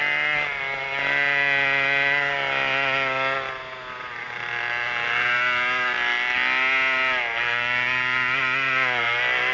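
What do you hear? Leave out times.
Pair of McCulloch 5.3 ci two-stroke converted chainsaw engines on a vintage racing kart, under race throttle. The pitch climbs steadily along each straight and falls away when the throttle is lifted for corners, with several short cuts in between.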